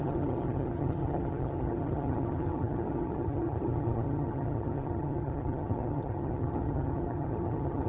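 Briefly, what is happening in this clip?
A car driving along a road: steady, low tyre and road rumble with little high-pitched content.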